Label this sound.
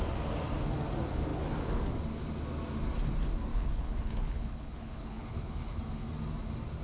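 vehicle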